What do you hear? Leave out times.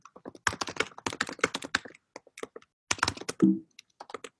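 Fast typing on a computer keyboard.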